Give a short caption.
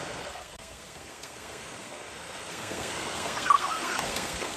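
Small sea waves breaking and washing on a sandy shore, with water splashing in the shallows.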